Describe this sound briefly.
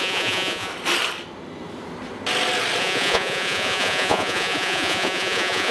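Cordless drill spinning a spade bit through an ash butcher block countertop, boring starter holes at the corners of the sink cutout.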